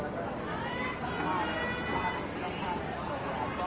林口老街市場 - 菜販叫賣聲
臺灣